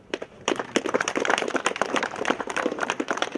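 A group of people applauding, the dense clapping starting about half a second in.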